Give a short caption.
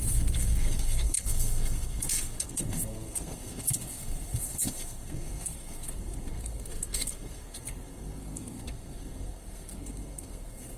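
Car driving on wet roads, heard from inside the cabin: a low road rumble with scattered sharp clicks and rattles.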